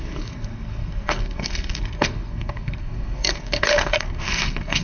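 Crinkling and sharp clicks from handling a bag of dry cat kibble, with the loudest cluster of crackles about four seconds in.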